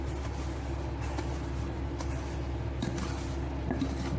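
Roasted semolina being poured from a steel plate into simmering water in a pan, over a steady low hum, with three sharp knocks of utensils against the pan in the last second and a half.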